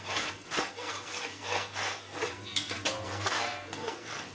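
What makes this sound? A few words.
spoon stirring pot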